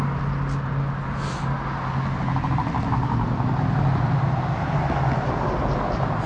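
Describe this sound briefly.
Street traffic: a motor vehicle's engine running nearby.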